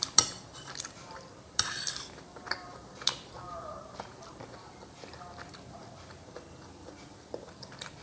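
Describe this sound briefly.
Close-up sounds of a person chewing soft, syrupy rosogolla, with wet mouth clicks and smacks.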